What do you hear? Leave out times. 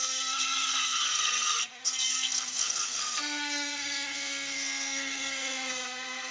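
Small electric power tool abrading rusty sheet metal, running with a steady whine and a gritty high hiss, its pitch dipping slightly under load.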